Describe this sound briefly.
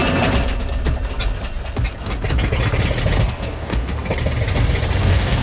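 Cessna 206 floatplane's six-cylinder piston engine running at idle just after start-up, propeller turning.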